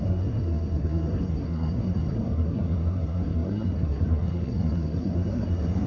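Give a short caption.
Cabin noise inside an Embraer ERJ-145 in flight: a steady deep rumble of airflow and its rear-mounted Rolls-Royce AE 3007 turbofans.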